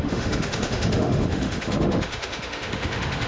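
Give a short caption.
Paramotor (powered paraglider) engine and caged propeller droning overhead in a steady, pitched hum.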